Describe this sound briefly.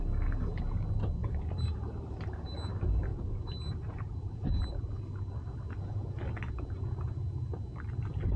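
Boat's outboard motor running at idle, a low steady rumble as the boat creeps forward over calm water.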